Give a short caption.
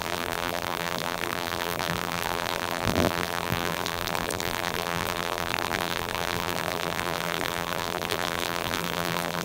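Creek water running steadily, a soft even rush.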